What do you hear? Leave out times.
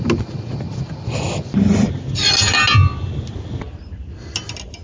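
Jeweller's piercing saw cutting a steel rod clamped in a vise.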